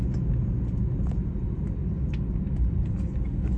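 Steady low rumble in the cabin of an Airbus A321neo with LEAP-1A engines as engine 1 starts, with a few faint clicks.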